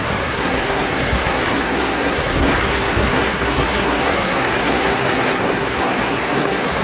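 A fast, shallow river rushing over rocks: a steady rush of water.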